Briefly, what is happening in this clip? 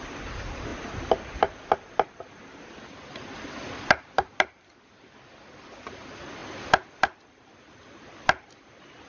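A large jungle knife chopping into a green bamboo tube resting on a log.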